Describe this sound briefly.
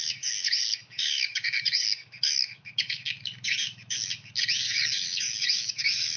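Recorded swiftlet calls played back through two horn tweeters on a small MP3 player-amplifier: a dense, rapid twittering of high chirps with short breaks. It is an edited swiftlet lure call (suara panggil) of the kind used to draw swiftlets into a nesting house. A faint low hum runs beneath it.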